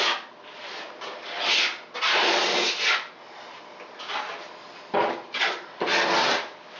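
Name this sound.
putty knife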